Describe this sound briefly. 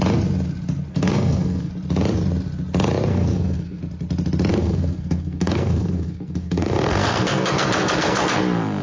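Motorcycle engine idling while the throttle is blipped over and over in quick short revs.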